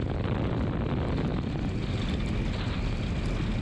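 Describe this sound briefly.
Bobsled runners sliding down an ice track at speed, with wind rushing over the sled-mounted microphone: a loud, steady rumble with a thin high whine over it.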